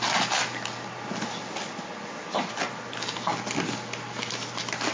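A Yorkshire terrier tearing and nosing through Christmas wrapping paper: faint, scattered rustling and crinkling of paper on and off, a little stronger a few times.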